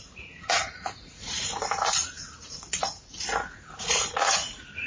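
Fluted pastry-cutting wheel rolling through a thin sheet of dough on a steel board: faint, scattered scrapes and clicks, with one sharper click under a second in.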